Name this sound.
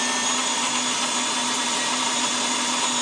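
electric chainsaw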